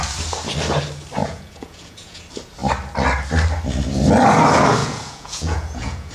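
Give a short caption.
Two American Staffordshire Terriers play-growling as they wrestle.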